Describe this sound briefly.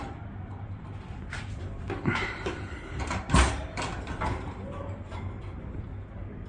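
Young canaries giving a few short, squeaky chirps, mixed with scattered clicks and taps.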